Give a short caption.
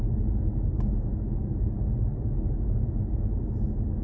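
Steady low rumble of a car driving at a constant speed, heard from inside the cabin: road and engine noise with no change in pace.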